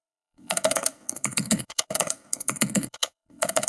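Typing on a computer keyboard: quick runs of keystroke clicks with short pauses between them, starting just under a second in.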